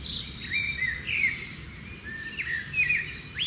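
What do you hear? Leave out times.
Several songbirds singing and calling over one another, with quick chirps, whistles and trills overlapping throughout, above a steady low background rumble.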